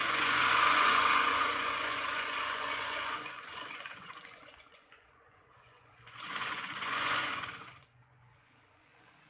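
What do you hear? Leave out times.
Sewing machine stitching in runs.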